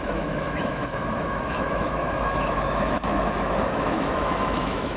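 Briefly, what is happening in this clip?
A passenger train rolling slowly past: the rebuilt EU07A electric locomotive and its InterCity coaches. Wheels click repeatedly over rail joints and points, with high-pitched squealing from the wheels.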